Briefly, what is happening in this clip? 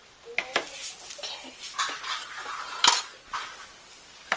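Scattered clinks and knocks of soapmaking tools: a spatula tapping and scraping against a plastic pouring jug and a plastic soap mold, and the jug being set down on a wooden counter.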